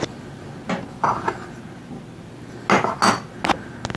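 A few sharp clinks and knocks of small hard objects being handled, the two loudest close together about two and a half seconds in, followed by lighter ticks.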